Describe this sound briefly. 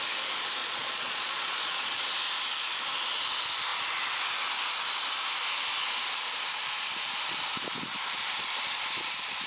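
Narrow-gauge steam locomotives working a double-headed train, the 1877 De Winton vertical-boiler 'coffee-pot' Chaloner among them, with a steady loud steam hiss.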